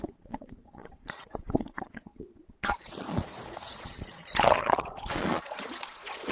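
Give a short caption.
Water splashing and sloshing around a person wading in a lake, in irregular bursts with short quieter gaps.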